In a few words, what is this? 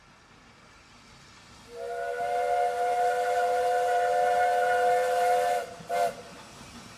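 steam train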